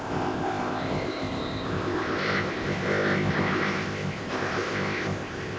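Motorcycle engines running and revving unevenly, with crowd noise.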